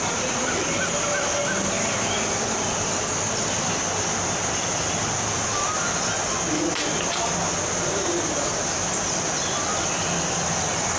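Steady high-pitched insect chorus, crickets or cicadas, with faint short bird chirps. Two sharp clicks come close together about seven seconds in.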